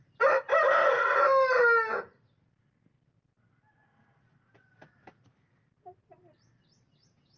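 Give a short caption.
Parrot-beak aseel rooster clucking in rapid runs of short notes.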